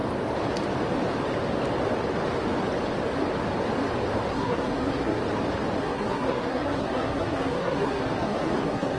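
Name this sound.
river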